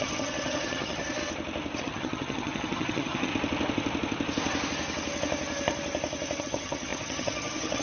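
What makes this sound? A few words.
circular saw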